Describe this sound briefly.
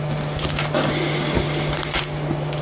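Irregular light clicks and knocks of a hard plastic 3D-printed part being gripped and tugged on a glass build plate.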